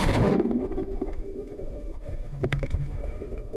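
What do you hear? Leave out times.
Water sloshing and gurgling against a waterproof camera as it dips in and out of the sea, with irregular splashes and a low underwater rumble.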